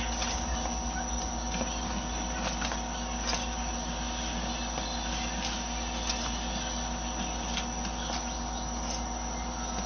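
Steady low electrical hum and room tone, with a few faint clicks and taps from small objects being handled.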